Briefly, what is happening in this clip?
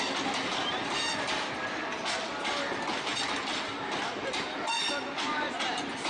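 MEMU electric commuter train running past close by.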